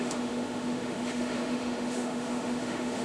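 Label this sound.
tennis ball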